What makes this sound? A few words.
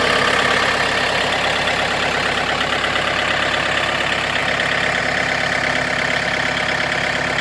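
tractor engine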